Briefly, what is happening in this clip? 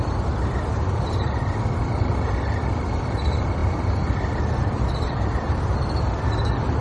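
Steady low rumble of distant traffic.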